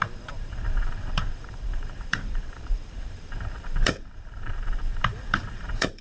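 Two shotgun shots about two seconds apart, with several fainter sharp cracks before them.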